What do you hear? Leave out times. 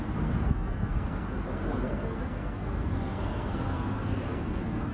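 Small boat outboard motor running steadily, with indistinct voices over it.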